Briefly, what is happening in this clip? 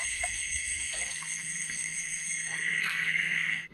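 Steady rice-paddy chorus of frogs and insects, with a few short knocks.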